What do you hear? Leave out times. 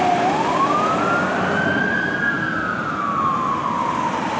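Fire truck siren wailing.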